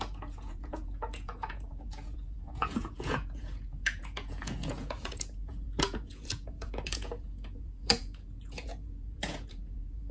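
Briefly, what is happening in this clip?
Plastic yogurt cup being handled and its lid peeled open: an irregular run of crackles and clicks, with one sharp, louder click late on.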